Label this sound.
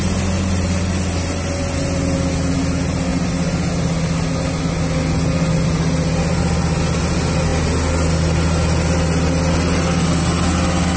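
crane engine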